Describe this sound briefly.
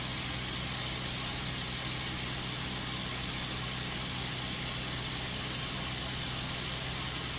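P-51 Mustang's Packard Merlin V12 engine running steadily in flight, heard from inside the rear cockpit: an even low drone under a constant hiss.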